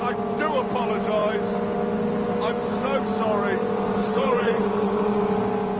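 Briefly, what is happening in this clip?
A hovercraft's engine and fan running at a steady pitch, a constant loud drone, while it skims across a river throwing up spray.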